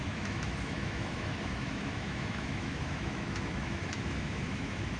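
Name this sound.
background noise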